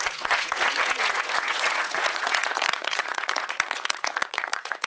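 Audience applauding: dense clapping that thins out and trails off to a few last claps near the end.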